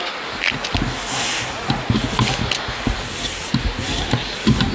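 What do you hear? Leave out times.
Outdoor ambience at an amateur football match: steady background noise broken by a few sharp knocks.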